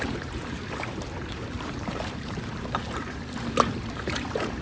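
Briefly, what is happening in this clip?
Water lapping and trickling against the hull of a moving pedal kayak.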